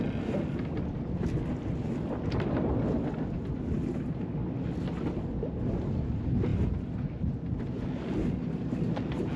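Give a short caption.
Sailboat under sail: wind buffeting the microphone over a steady wash of water along the hull, with scattered light knocks and clicks.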